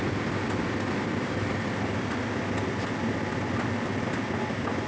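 Hotpoint tumble dryer running: a steady hum and whir from its drum motor and fan, with faint light clicks now and then. It is a test run after the heater element has been replaced.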